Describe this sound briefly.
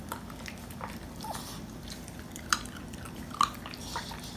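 Small dogs eating kibble from stainless steel bowls: irregular crunching and chewing with scattered sharp clicks.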